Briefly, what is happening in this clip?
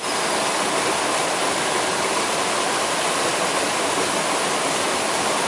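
Steady rushing water, like a stream or small waterfall, an even hiss with no rhythm.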